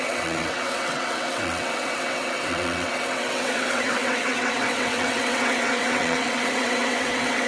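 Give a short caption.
Handheld hair dryer blowing steadily, its motor holding one even hum.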